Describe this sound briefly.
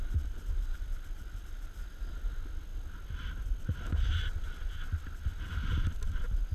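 Snowboard sliding and turning through powder snow, a rushing hiss that swells and fades with the turns, over low wind rumble on the camera microphone.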